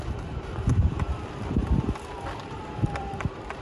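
Golf cart rolling along a rough dirt road: a low rumble with irregular knocks and rattles as it jolts over bumps, with wind on the microphone.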